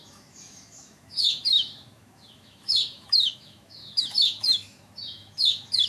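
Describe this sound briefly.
Caged Lombok white-eye (pleci Lombok, kecial kuning) singing.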